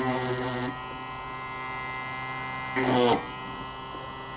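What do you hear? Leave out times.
Handheld rotary tool spinning a drill bit at about 10,000 rpm, a steady whine like a dentist drill, as the bit cuts a groove into a coated ash-wood plinth.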